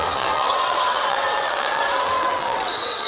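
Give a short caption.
Basketball dribbling on a hardwood gym floor under a steady din of crowd voices echoing in the hall.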